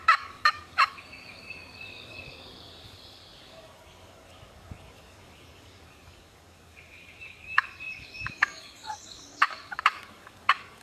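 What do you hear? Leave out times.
Runs of hen turkey yelps played on a hunter's hand-held turkey call.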